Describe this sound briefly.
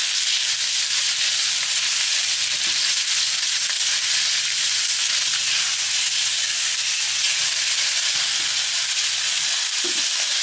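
Egg-and-cornstarch-coated walleye fillets sizzling steadily in hot oil in a nonstick frying pan, with a few sharp clicks of metal tongs against the pan as the pieces are turned.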